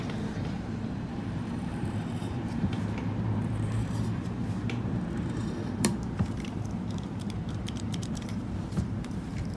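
Pencil scratching faintly across paper as long lines are drawn, with scattered light taps and one sharper click about five and a half seconds in.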